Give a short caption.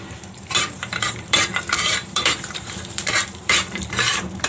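A metal spatula stirring cashews and almonds roasting in a little oil in a small pan, with scattered scrapes and clicks against the pan.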